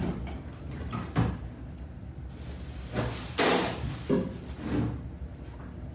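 Several separate knocks and thumps of things being handled, the loudest a sharp bang a little under three and a half seconds in.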